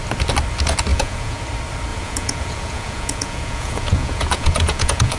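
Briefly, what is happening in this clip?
Computer keyboard typing in short irregular bursts.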